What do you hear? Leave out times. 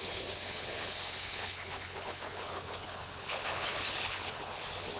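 Compressed-air blow gun hissing in blasts as it blows dust out of a Kubota KX040 mini excavator's radiators.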